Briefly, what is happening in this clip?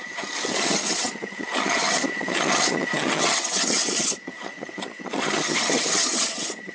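Bowl gouge cutting wood inside a spinning maple burl bowl on a wood lathe: a loud, rough, rattling cut that stops briefly several times as the tool is lifted and set again.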